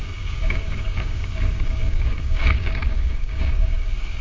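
Low rumble of wind buffeting the microphone, growing louder, with a few light knocks, the clearest about two and a half to three seconds in.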